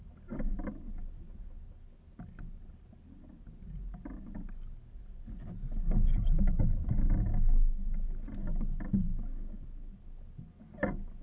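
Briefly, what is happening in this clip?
Small fiberglass boat on open water: water lapping at the hull over a low rumble, with scattered knocks and thumps from the hull and gear.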